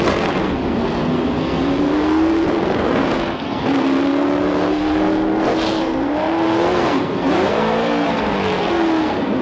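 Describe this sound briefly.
Formula 5000 racing cars' V8 engines running loud while stationary, the throttles blipped again and again so the pitch keeps rising and falling, with several engines overlapping.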